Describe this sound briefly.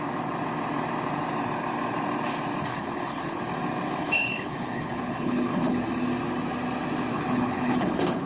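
Automated Lodal side-loader garbage truck's engine running while stopped.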